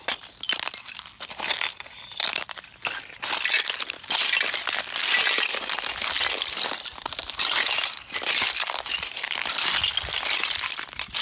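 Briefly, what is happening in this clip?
A thin sheet of ice over grass cracking and breaking underfoot, many sharp cracks and glassy clinks of shards in quick succession.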